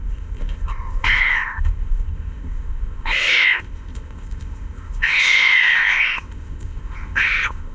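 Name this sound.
cat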